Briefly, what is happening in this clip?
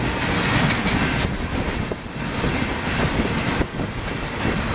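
Union Pacific diesel locomotive's multi-chime air horn sounding several blasts for a grade crossing.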